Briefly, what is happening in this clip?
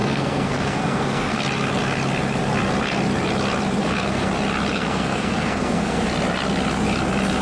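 Steam trains running at speed side by side, heard from on board the train behind Garratt locomotive 6029: a loud, steady rush of running noise with a low steady drone.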